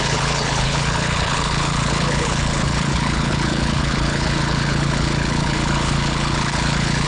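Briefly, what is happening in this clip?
Yanmar MT3e mini tiller's small engine running steadily under load while its rotating tines churn dry soil.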